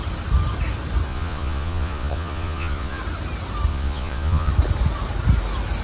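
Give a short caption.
Outdoor ambience.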